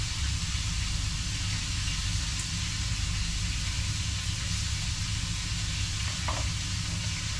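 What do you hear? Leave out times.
Steady background hiss with a low hum underneath, and a few faint taps of a knife on a plastic cutting board as raw fish is sliced.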